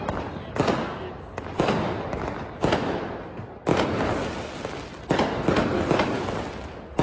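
Aerial fireworks bursting overhead: about nine sharp bangs, roughly one a second with three in quick succession a little past the middle, each followed by a crackle that fades away.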